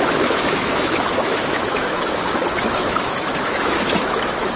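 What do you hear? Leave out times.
Shallow river rapids rushing steadily, heard close up, a continuous even rush of water with no let-up.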